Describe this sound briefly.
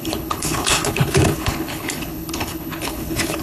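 Hard plastic parts of a B2FIVE Acid Rain action figure clicking and rattling as the legs are pulled off and the joints are worked by hand. The clicks come quickly and irregularly.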